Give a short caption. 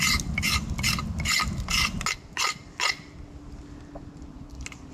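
A knife shaving a thin wooden stick.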